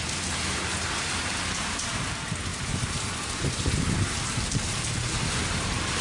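Heavy rain pouring onto a wet asphalt parking lot as a steady, dense hiss. A brief low rumbling comes about three and a half seconds in.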